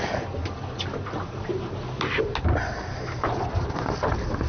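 Water lapping and slapping against the side of a small boat, with a few scattered sharp knocks and clicks, most of them in the second half.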